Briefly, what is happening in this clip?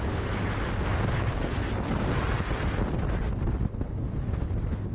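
Fishing boat underway: its engine running with a steady low hum, under heavy wind buffeting on the microphone and water rushing past the hull.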